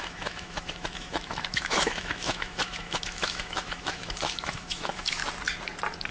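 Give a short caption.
A person eating noodles with chopsticks: wet chewing and lip smacks throughout.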